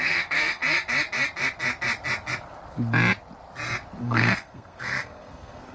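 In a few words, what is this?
duck call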